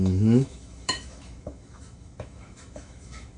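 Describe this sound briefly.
A metal fork stirring flour in a glass mixing bowl: a soft scraping rustle with scattered clinks of the fork against the glass.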